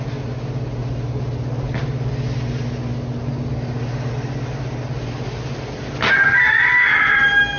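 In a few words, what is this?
rooster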